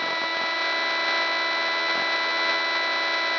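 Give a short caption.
RC model airplane's motor and propeller running steadily in flight, a constant whine made of several steady tones over a hiss. It is heard through the plane's onboard FPV camera audio, sent down over the 900 MHz video link.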